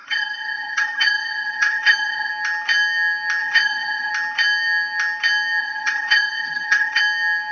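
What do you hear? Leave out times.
An ESU LokSound Select sound decoder plays a diesel locomotive bell through an HO-scale model locomotive's speaker, switched on with the F1 bell function.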